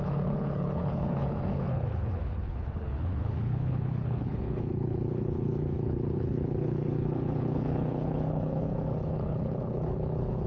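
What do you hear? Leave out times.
2009 Kawasaki Versys 650's parallel-twin engine running under way on a twisty road, its pitch rising and falling with the throttle.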